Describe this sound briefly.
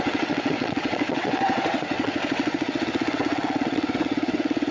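Kawasaki KLR dual-sport motorcycle's single-cylinder four-stroke engine running steadily while riding a dirt trail at low speed, its firing strokes giving an even, fast pulsing note.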